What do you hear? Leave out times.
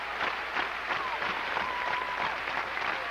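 Large basketball crowd in an arena clapping and cheering during play, a steady din of applause and voices.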